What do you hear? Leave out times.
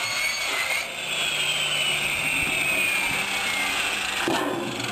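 Corded circular saw with a toothed metal-cutting blade cutting through three stacked sheets of steel roofing.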